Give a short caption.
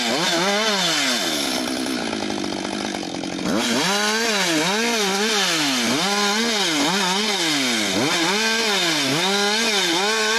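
Husqvarna 562 XP two-stroke chainsaw limbing a felled conifer.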